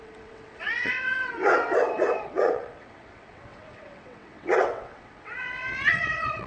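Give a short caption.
Two domestic cats yowling at each other in a territorial standoff: about four long, wavering yowls, lower drawn-out moans between them, and a few short sharp sounds.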